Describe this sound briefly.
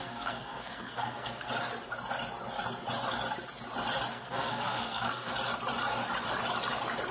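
Steady running water from a saltwater reef aquarium's circulation and filtration, with a faint low hum underneath.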